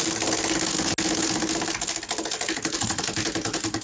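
Prize wheel spinning, its pointer clicking rapidly against the pegs, the clicks slowing and spacing out as the wheel loses speed.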